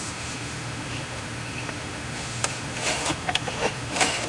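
Engine oil dipstick being slid back into its tube to check the oil level: a quick run of light clicks and scrapes in the second half, with cloth rustling. Faint bird chirps in the background.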